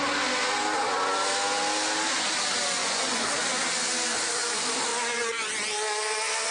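Alfa Romeo 155 DTM/ITC race car's naturally aspirated 90-degree V6 screaming at high revs under full throttle. The pitch climbs and drops back at each upshift as the car accelerates uphill, passing close by about five and a half seconds in and pulling away.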